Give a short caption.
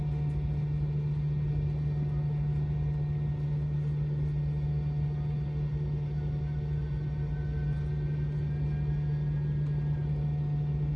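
Steady cabin drone of a McDonnell Douglas MD-90 taxiing, heard from inside the cabin: its tail-mounted IAE V2500 turbofans run at low taxi power as an even hum over a low rumble.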